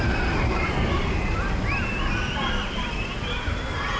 Poplar, London, UK - Summer storm, urban scape
Recording captured in the Summer of 2016. Thunderstorm, rain, a nearby children's playground and and overground rail line.